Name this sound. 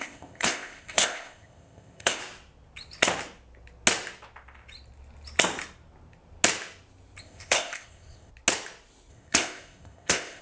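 airsoft pistol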